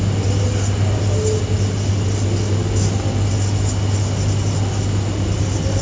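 Marker pen writing on a whiteboard: faint, short scratchy strokes, over a steady low hum.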